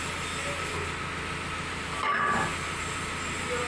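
JCB 3D backhoe loader's diesel engine idling steadily. About two seconds in, a loud half-second metallic clank rings out as the men work the pin at the bucket linkage.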